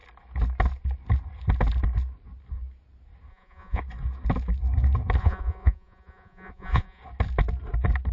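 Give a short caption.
Wind and handling rumble on a head-mounted camera's microphone, with many sharp clicks and knocks scattered through.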